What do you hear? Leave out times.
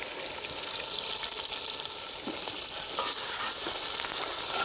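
Sliced onions sizzling in hot oil with whole spices in a pot, fried for a curry base, with a metal spoon stirring and scraping now and then.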